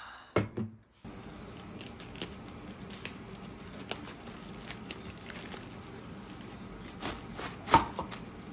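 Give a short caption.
Kitchen knife cutting through a head of cabbage on a wooden cutting board.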